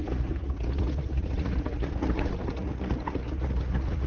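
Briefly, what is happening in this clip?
Mountain bike riding down a rocky dirt singletrack: tyres rolling and crunching over stones and the bike rattling over the bumps.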